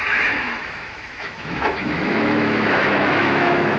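Car engine on an old film soundtrack, running with a rough noisy rumble, then revving up about one and a half seconds in and holding a steady higher pitch as the car drives off.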